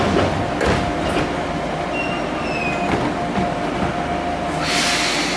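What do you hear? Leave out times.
Cab sounds of an Enshu Railway 1000-series electric train standing at a platform.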